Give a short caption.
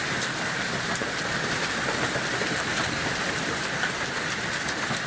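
Hailstorm.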